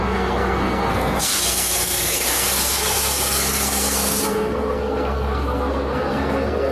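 Darjeeling Himalayan Railway NDM6 diesel locomotive running with a steady low hum as the train moves along the platform. About a second in, a loud hiss of released air starts, lasts about three seconds and cuts off sharply.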